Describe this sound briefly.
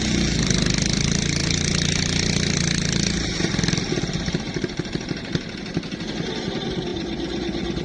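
A small engine running steadily.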